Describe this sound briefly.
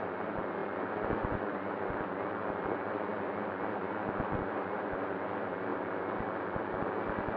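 FPV quadcopter's electric motors and propellers whining steadily under a dense rush of air, with wind buffeting the onboard microphone.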